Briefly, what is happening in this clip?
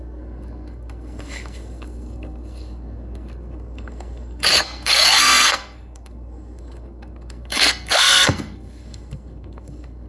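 Ridgid cordless driver backing out the screws that hold an old mechanical fuel pump's body together.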